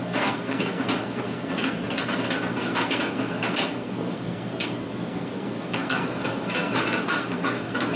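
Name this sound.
pans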